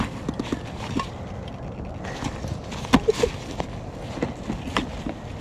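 Rustling and scattered clicks from leather-gloved hands working a backpack's straps and buckle, over a low steady rumble.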